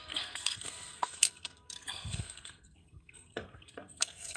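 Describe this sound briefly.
A spoon clinking and scraping on a plate of rice, with chewing, heard as short scattered clicks and small noises.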